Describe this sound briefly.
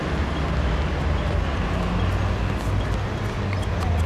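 Outdoor small-sided football game: players' distant calls and the thuds of the ball being kicked, over a steady low rumble.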